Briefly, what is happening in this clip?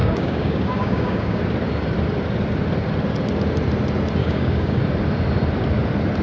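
Steady outdoor background noise with a low hum and wind on the microphone.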